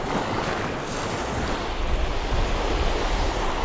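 Small ocean waves breaking and washing up a sandy beach, with wind buffeting the microphone as a steady low rumble.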